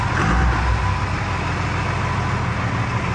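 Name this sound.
diesel engine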